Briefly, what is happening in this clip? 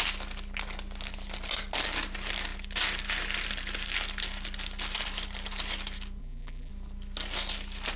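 Clear plastic zip bags of keycaps crinkling and rustling in irregular handfuls as they are rummaged through.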